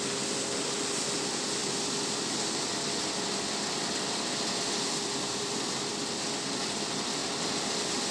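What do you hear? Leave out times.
Tractor-driven rice thresher running steadily while straw is fed into it: a loud mechanical whir and hum over a hissing rush of threshed straw.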